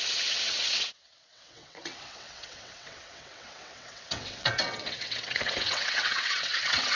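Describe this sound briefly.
Tofu and tempeh deep-frying in hot oil in a steel wok: a steady, loud sizzle.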